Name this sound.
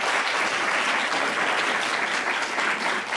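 audience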